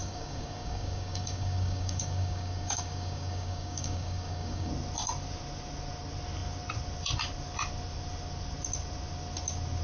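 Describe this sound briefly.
Computer mouse button clicking at irregular intervals, single clicks and quick pairs, over a faint steady electrical hum.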